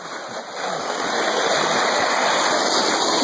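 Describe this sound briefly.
Plastic sled being towed over packed snow, a steady scraping hiss, with footsteps crunching in snow.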